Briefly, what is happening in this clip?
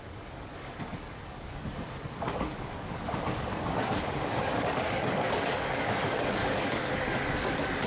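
JR 103 series electric train passing close by.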